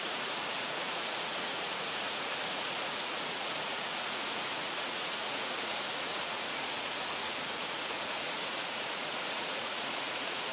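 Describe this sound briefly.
A tall waterfall, about 35 m high, pouring steadily: loud, even rushing water that does not change.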